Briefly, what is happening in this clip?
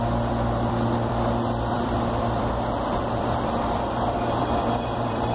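CAF Series 8500 electric multiple unit standing at the platform, giving a loud, steady hum with a low droning tone.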